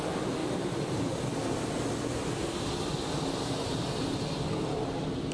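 Water jets of a touch-free automatic car wash spraying against the car's roof and windscreen, heard from inside the cabin as a loud, steady rushing hiss that eases slightly near the end.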